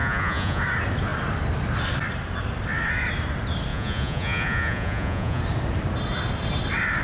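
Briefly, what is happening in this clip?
Crows cawing over and over, many short calls overlapping through the whole stretch, over a steady low background rumble.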